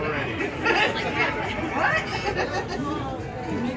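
A group of people talking over one another around a table, with one high voice rising sharply about two seconds in.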